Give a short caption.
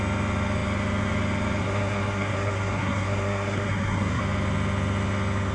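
Challenger ultralight's engine and propeller running steadily under power, a constant low drone with a noisy airflow haze above it, while the aircraft climbs away from the ground.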